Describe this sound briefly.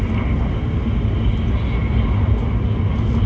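Cabin noise inside an E7 series Hokuriku Shinkansen car running at speed: a steady low rumble.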